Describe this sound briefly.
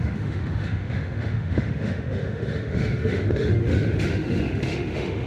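Double-stack intermodal well cars of a BNSF freight train rolling past: a steady rumble of steel wheels on the rails, with repeated clicks as the wheels pass.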